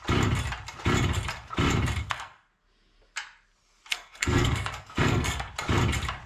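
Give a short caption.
Husqvarna 61 two-stroke chainsaw being pull-started: about ten quick pulls of the recoil starter cord in two runs with a pause between, each pull a short whirr of the engine turning over. The engine does not catch.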